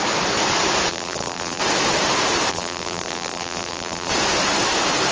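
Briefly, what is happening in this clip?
Flash-flooded mountain stream, swollen and muddy, rushing loudly and steadily through a gorge.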